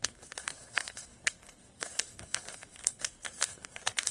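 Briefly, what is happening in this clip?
Z-Penrose cube, a plastic 3x3 twisty puzzle, being turned by hand.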